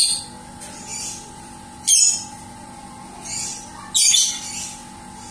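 Pet lovebird giving sharp, high-pitched squawks: three loud ones about two seconds apart, with fainter calls in between.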